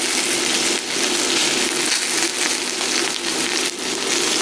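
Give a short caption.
Dry-aged ribeye steak sizzling in a hot skillet: a steady frying hiss dotted with crackles and pops.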